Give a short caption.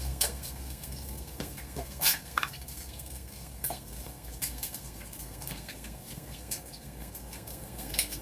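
Scattered clicks and knocks of kitchen work at the counter: a knife on a plastic cutting board and a small plastic container being handled.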